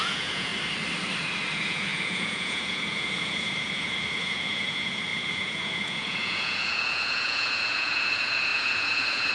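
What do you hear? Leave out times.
F-15E Strike Eagle twin jet engines running on the flight line: a steady high-pitched turbine whine over a rushing noise.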